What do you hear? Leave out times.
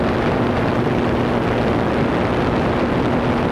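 DJI Phantom 2 quadcopter's electric motors and propellers, heard close from the camera it carries.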